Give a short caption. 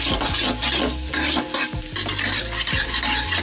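Chopped garlic sizzling in hot oil in a metal wok while a spatula stirs it, scraping and knocking against the pan many times. This is the sauté stage, cooking the garlic until fragrant.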